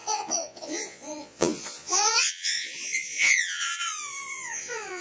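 Baby laughing in high-pitched squeals, with choppy gasping laughs at first and several long falling squeals in the second half.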